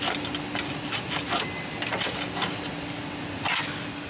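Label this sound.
metal clinks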